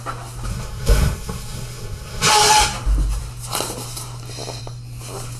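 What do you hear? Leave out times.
Rummaging in a cardboard box and handling a boxed product: scattered rustles and knocks.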